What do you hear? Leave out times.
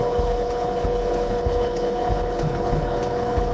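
A combination jointer-planer with freshly sharpened knives running with no cut being made, giving a steady machine whine over a low hum.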